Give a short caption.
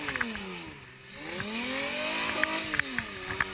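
Car engine revved hard through a burnout.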